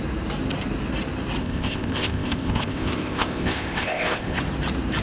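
Chef's knife slicing small peppers on a cutting board: quick, light taps of the blade hitting the board, about three or four a second, over a steady low background hum.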